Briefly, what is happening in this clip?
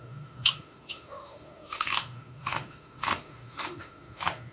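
Biting kernels off a cooked ear of sweet corn and chewing close to the microphone.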